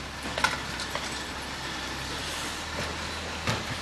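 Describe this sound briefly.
Garbage truck collecting yard waste.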